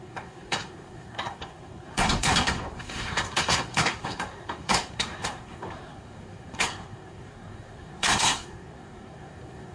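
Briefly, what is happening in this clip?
A run of short clicks and knocks from the loaded barbell and rack as a powerlifter settles the bar on her back.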